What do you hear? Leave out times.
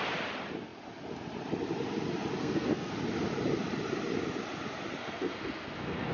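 Ocean surf breaking and washing up the beach, with wind blowing on the microphone.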